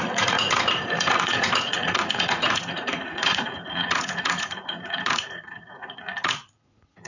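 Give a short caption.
Small balls rolling and clattering down a wooden wave-shaped marble run slope and dropping into the plastic bed of a toy dump truck.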